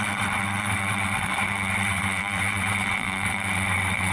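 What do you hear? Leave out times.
The tricopter's electric motors and propellers run with a steady buzzing hum, picked up by the camera mounted on the craft itself.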